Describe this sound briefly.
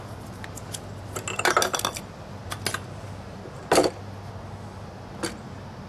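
Metal plumbing parts clinking on brick pavers.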